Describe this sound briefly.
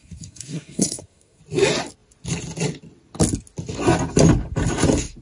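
Loose costume jewelry (metal earrings, brooches and pendants) clinking and rattling against each other as a hand rummages through a pile on a table. The clinks come in irregular clusters.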